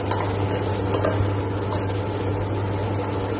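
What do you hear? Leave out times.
Induction cooker running with a steady low hum.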